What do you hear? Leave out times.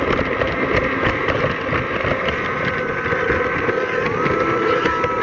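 Onboard sound of a G scale model tram running along garden railway track: the small electric motor and gears whine steadily over the rumble and clatter of the wheels on the rails.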